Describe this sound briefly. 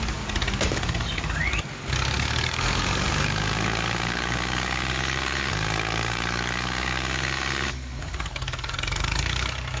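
A tractor engine running under load.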